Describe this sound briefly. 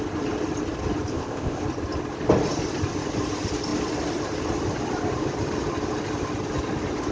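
Steady mechanical hum with a constant low tone from machinery on top of a grain silo.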